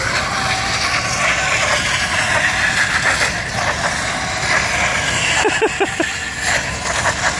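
Fat-tire electric bike's hub motor whining as its tire spins and scrubs on ice in tight circles: a steady rush of noise with a faint, wavering whine.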